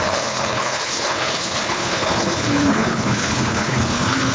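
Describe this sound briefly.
Chevy mud truck engines revving hard as the trucks churn through deep mud, the pitch rising and falling constantly with the throttle.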